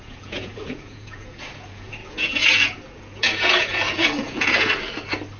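Metal spatula scraping and stirring rice in broth inside a large aluminium pot: irregular clattering strokes starting about two seconds in, over a faint steady low hum.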